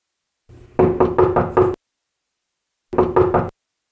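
Knocking on a wooden door: a run of about five quick knocks, a pause of about a second, then about four more.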